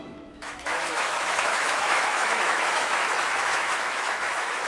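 The last chord of a symphony orchestra fades away in the hall. About a second in, the audience breaks into steady applause.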